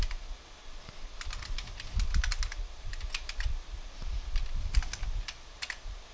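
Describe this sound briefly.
Typing on a computer keyboard: quick runs of key clicks separated by short pauses.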